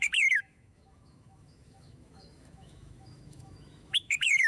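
Red-whiskered bulbul singing two short phrases about four seconds apart. Each phrase is a quick run of three notes, the last one falling in pitch.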